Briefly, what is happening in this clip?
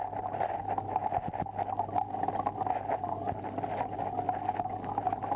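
Aquarium equipment running: a steady low hum under a constant rushing, crackly water noise.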